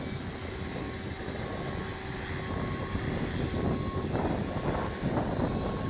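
Electric RC helicopter (T-Rex 450) with its brushless motor and rotor running at a steady pitch and a faint high whine above. A short beep sounds about once a second, and a rushing noise swells a few times.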